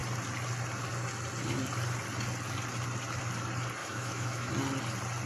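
Steady rushing hiss over a constant low hum: the running noise of a kitchen appliance by the stove.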